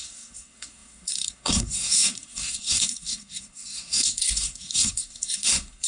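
Light bulb being screwed into a porcelain lamp-holder socket: a series of grating scrapes as its base turns in the socket threads, starting a little over half a second in and coming about every half second.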